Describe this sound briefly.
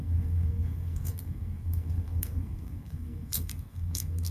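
Plastic Lego pieces clicking and snapping together as they are pressed on by hand.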